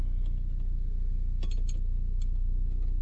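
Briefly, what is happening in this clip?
Steady low hum of the Focus ST's idling engine heard inside the cabin, with several sharp metallic clicks as two combination wrenches tap against each other while locking the reverse lockout and the threaded piece together on the shift lever.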